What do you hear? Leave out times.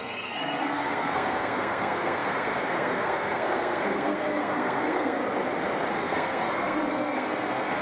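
A train running slowly alongside a station platform, its wheels rumbling and grinding on the rails.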